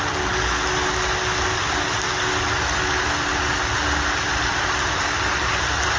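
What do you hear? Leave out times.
Background track of steady rain with soft piano.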